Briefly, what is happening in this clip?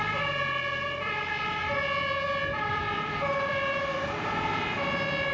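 Two-tone sirens (Martinshorn) of German fire engines, alternating steadily between a low and a high note, with two sirens overlapping out of step, over the trucks' engines.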